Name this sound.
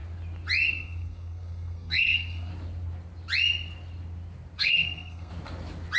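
parrot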